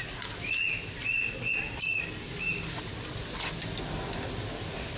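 Metal clinks of a socket wrench as a socket is snapped onto its extension and the wrench is set on the brake caliper bolt. Over the first three seconds come six short, high chirps of the same pitch, evenly spaced.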